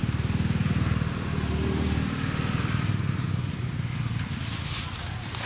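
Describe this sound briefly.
A motor vehicle engine running with a steady low rumble.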